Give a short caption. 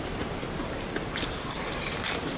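Crispy fried chicken being pulled apart and bitten, with chewing.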